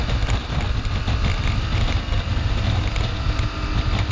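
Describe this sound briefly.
Aprilia Tuareg 660's parallel-twin engine running steadily as the motorcycle cruises, heard from the rider's chest with heavy wind noise on the microphone.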